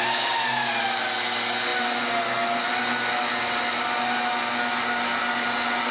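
Magnetic drill press with an annular cutter boring a hole in the steel of a tractor bucket. The motor comes in abruptly and quickly rises to a steady whine, which sags a little in pitch as the cutter is fed into the steel and starts to rise again near the end.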